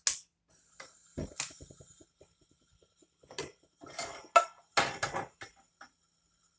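Cookware and kitchen utensils knocking and clinking as they are handled at the stove. There are a few sharp clicks at the start, a knock about a second in, then a cluster of clatters around three and a half to five and a half seconds in as a wooden spoon is picked up.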